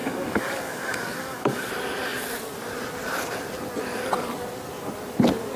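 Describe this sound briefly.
Honey bees buzzing steadily around a nuc box, with scattered sharp clicks and knocks of the box being handled.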